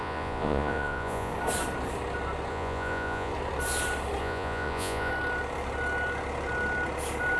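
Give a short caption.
A fire truck's reverse alarm beeping steadily over its diesel engine running.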